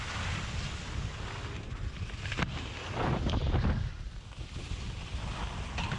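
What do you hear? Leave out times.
Wind buffeting an action camera's microphone while skiing at speed, a low rumble mixed with the hiss of skis sliding and scraping on firm snow.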